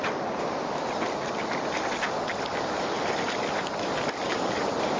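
Steady rushing of surf breaking on a sandy beach, with scattered light ticks and crackles over the wash.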